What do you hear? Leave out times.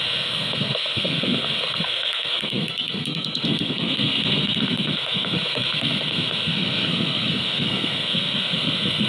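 Magenta Bat5 heterodyne bat detector output: a steady hiss with rapid trains of dry clicks from bats' echolocation calls. The clicks come in several bursts.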